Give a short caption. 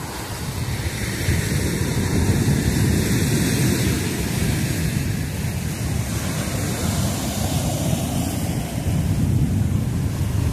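Rough sea surf breaking and washing over a concrete pier, with wind buffeting the microphone.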